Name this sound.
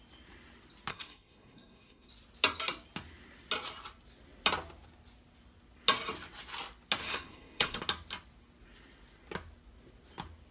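spatula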